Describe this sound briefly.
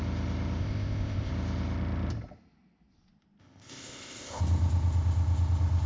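Airbrush air compressor running with a steady low hum.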